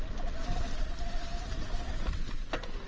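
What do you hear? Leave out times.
Orbea Rise electric mountain bike being ridden.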